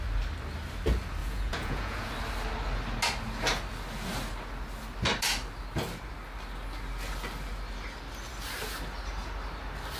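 Steel plastering trowel working over a stiffening multi-finish skim coat in the final trowelling: faint scraping with a few sharp clicks and knocks, the loudest about five seconds in.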